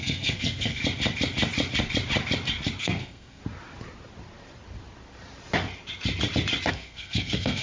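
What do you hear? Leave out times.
Motorised flopping fish cat toy running.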